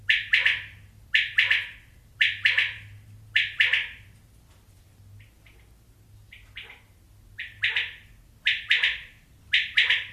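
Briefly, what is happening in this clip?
Caged common quail (batair) calling.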